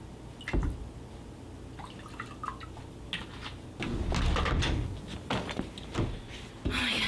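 A glass liquor bottle and a glass tumbler handled on a table: liquor poured into the glass, with several sharp knocks as glass meets the tabletop. About three and a half seconds in comes a louder, noisier clatter lasting about a second.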